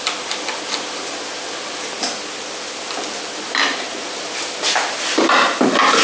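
Hand work on a sewing machine's handwheel with a screwdriver: faint metallic ticks, a single knock about four seconds in, then a louder cluster of metal clatters and knocks near the end as the tool and parts are handled.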